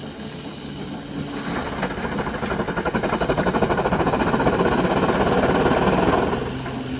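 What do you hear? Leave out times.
Steam rotary snow blower: steam hissing with the fast, regular beats of its steam engine.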